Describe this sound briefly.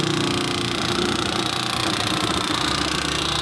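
Makita cordless sheet metal nibbler cutting through a sheet of metal.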